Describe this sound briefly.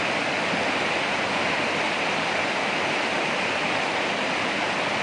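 Steady rush of flowing water.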